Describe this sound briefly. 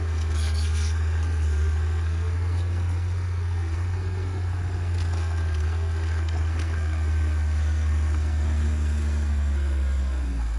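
Small crawler bulldozer's diesel engine running under load with a deep, steady drone.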